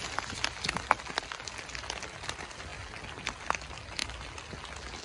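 Light rain: scattered raindrops ticking irregularly over a faint steady hiss.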